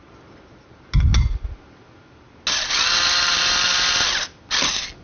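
A screwdriver fastening the cover plate back onto the video head drum of an open-reel video recorder. There is a knock about a second in, then a steady whirr lasting nearly two seconds, then a couple of short clicks near the end.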